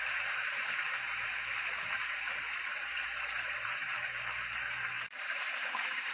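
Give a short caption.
Cube steaks sizzling steadily in hot oil in a frying pan, with a few light clicks of metal tongs as the steaks are turned.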